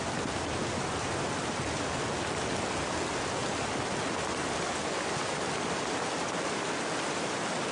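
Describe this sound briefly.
Steady rain falling, an unbroken hiss of many drops with no change in strength.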